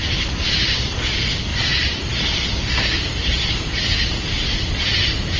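A chorus of night-singing insects, cicadas, giving a high buzz that pulses about twice a second. A steady low rumble of wind on the microphone lies underneath.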